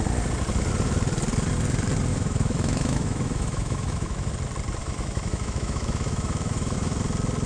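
Trials motorcycle engine idling steadily at close range, an even rapid beat of firing pulses.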